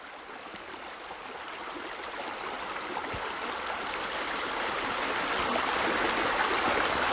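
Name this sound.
water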